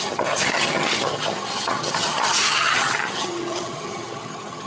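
A book's pages being turned and the book closed by hand: paper rustling with a few light taps and ticks, mostly in the first three seconds, then a faint steady hum.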